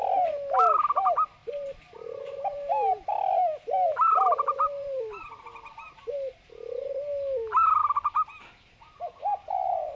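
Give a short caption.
Spotted doves, zebra doves and Barbary doves cooing together, their calls overlapping.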